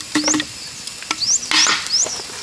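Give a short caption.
Campfire of sticks and bamboo shoots crackling.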